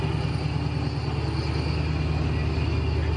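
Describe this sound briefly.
The 5.0 Coyote V8 of a 2019 Mustang is idling steadily on its newly fitted Vortech V3 centrifugal supercharger, in one of its first runs on the new tune.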